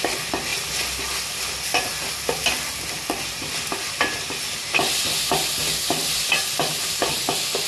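Ground onion-and-spice masala sizzling in oil in a stainless steel pan as a spatula stirs it, scraping and knocking irregularly against the pan. The sizzle grows louder about four and a half seconds in.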